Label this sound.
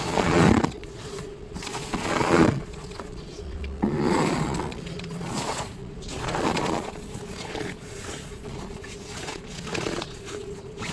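freezer frost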